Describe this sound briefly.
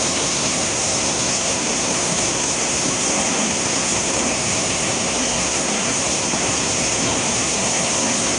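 Mountain river rapids: white water rushing steadily over boulders.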